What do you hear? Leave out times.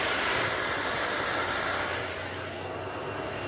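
Samsung VW9000 bagless canister vacuum cleaner running loud, a steady motor whine over rushing air.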